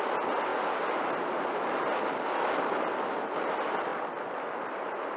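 Steady rush of wind noise from air streaming over the onboard camera of an RC sailplane in gliding flight, with no motor sound.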